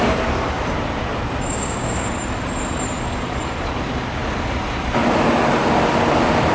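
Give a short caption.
Steady rumble of idling fire trucks and street traffic.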